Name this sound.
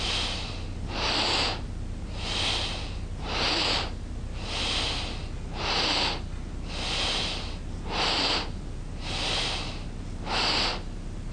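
breathing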